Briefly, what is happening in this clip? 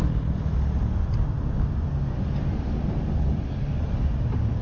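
Steady low rumble of wind and road noise on a bicycle-mounted action camera riding along a busy street.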